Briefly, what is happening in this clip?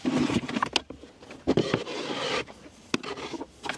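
Wooden mounting board holding a router and power supply being fitted into a plywood seat compartment: irregular sharp knocks and clicks of wood on wood.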